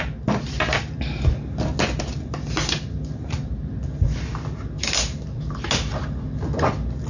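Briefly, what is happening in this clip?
Laminated game sheets and paper money being handled and flipped over on a tabletop: scattered rustles and light clicks and taps.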